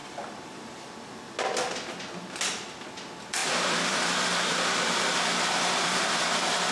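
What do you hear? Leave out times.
Waring LiquiLock 3.5-quart food processor.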